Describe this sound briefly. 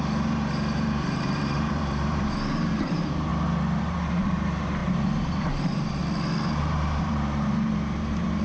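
Kubota B2601 compact tractor's three-cylinder diesel engine running steadily as the front-loader stump bucket digs soil and roots out around a stump.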